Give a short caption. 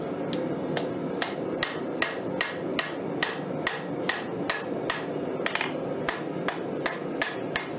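Hand hammer striking red-hot file steel on an anvil, forging a blade, in quick runs of blows separated by short pauses. A steady rushing noise runs underneath.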